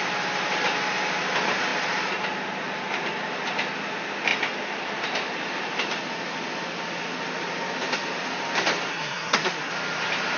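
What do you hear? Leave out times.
Onboard running sound of a JR Kyushu KiHa 125 diesel railcar under way, heard from a seat directly above its diesel engine with the window slightly open. The engine and wheels run steadily.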